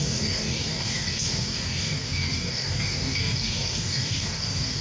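Outdoor ambience in leaf-litter woodland: a steady low rumbling noise with a faint, regular high ticking about two or three times a second, like an insect calling.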